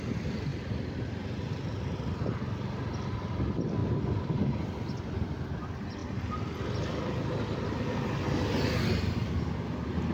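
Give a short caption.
Vehicle engine and road noise while driving along a street, with wind buffeting the microphone.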